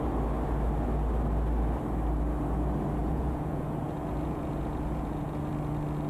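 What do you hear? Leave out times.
Single piston engine and propeller of a Cessna U206F Stationair flying overhead, a six-cylinder Continental: a steady drone that grows slowly louder.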